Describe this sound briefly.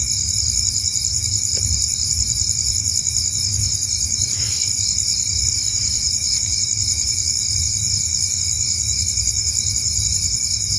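Steady night chorus of crickets, a constant high trill with a fine pulsing, over a low rumble.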